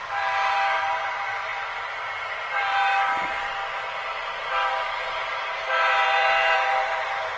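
MTH Proto-Sound decoder in an HO scale diesel locomotive sounding its grade-crossing horn sequence through the model's speaker: four horn blasts, long, long, short, long, over the locomotive's steady recorded running sound.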